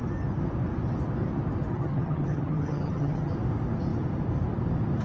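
Steady low cabin noise inside a Boeing 737 MAX 8: the drone of its CFM LEAP-1B engines and the air around the fuselage, heard from a window seat.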